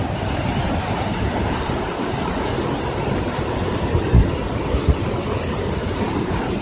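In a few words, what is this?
waterfall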